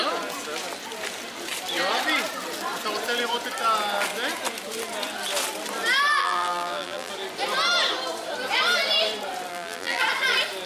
Kiryat Ono, Israel - School back yard, murumur, Hebrew, Purim
11 March, ~00:00